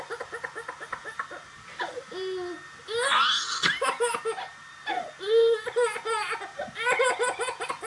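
A baby laughing in a long run of short, quick laughs, with a louder burst of laughter about three seconds in.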